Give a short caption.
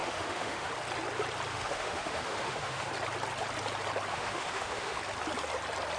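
Steady rushing noise like running water, even and unbroken, with a few faint ticks.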